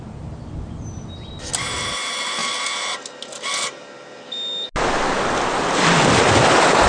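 Cash machine's note slot whirring and clicking as it takes in a banknote. The sound cuts off abruptly about four and a half seconds in, followed by the rush of sea waves.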